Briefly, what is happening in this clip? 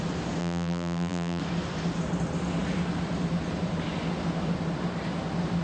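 Steady mechanical hum with a broad, even rushing noise over it, unchanging throughout.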